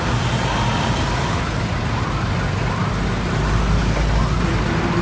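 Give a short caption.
Heli 3-ton diesel forklift engine running, its note rising and falling as the hydraulics work the rotating bale clamp, with road traffic going by.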